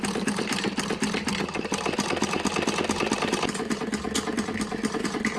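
Cast iron Hexagon hand-crank sewing machine, built between 1916 and 1924, being cranked by hand and running: a rapid, even mechanical clatter of many strokes a second from the needle bar and works.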